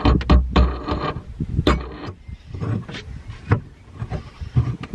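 A wing nut being turned by hand down the threaded hold-down bolt of a spare wheel in a car's boot well: scraping and rubbing of metal, with a couple of sharp clicks and knocks as the wheel shifts.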